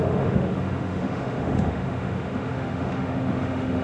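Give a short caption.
Strasburg Rail Road steam locomotive with its passenger train approaching, a steady low rumble that grows gradually louder.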